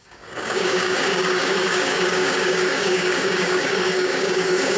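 N gauge model locomotive's small electric motor running with a steady whine, starting about half a second in, as the train is driven on the track.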